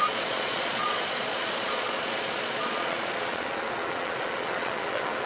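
A Flexity Outlook streetcar moving slowly through a turn, with steady traffic noise. A high hiss cuts off about three and a half seconds in, and a short beep sounds four times, about once a second.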